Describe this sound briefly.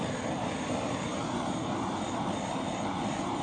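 Handheld blow torch flame hissing steadily as it is swept over wet acrylic paint, used to bring up cells in the paint.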